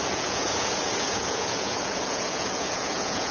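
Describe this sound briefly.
Bigar Waterfall: many thin streams of water falling over a moss-covered rock dome and splashing below, a steady, even rush of falling water.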